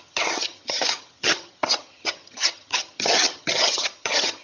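Metal spoon stirring and scraping dry gram flour and ground spices around a bowl: a steady run of short scraping strokes, about two or three a second.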